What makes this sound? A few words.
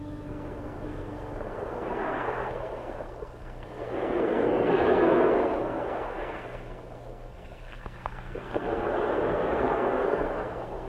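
waves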